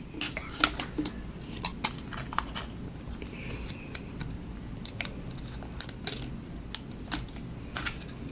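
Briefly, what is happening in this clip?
Irregular small plastic clicks and taps as a built plastic brick model is handled and turned over in the hands, over a faint low hum.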